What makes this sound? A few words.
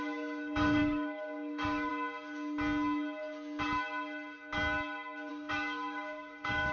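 church bell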